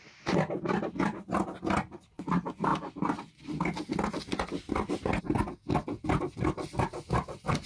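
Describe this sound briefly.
Scissors cutting fabric: a quick run of short snips and scrapes.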